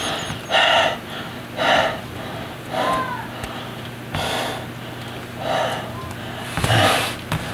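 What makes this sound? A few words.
breathing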